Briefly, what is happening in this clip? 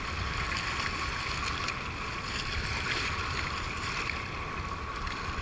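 Fast-flowing river rapids rushing steadily around a kayak, with brief splashes of paddle strokes.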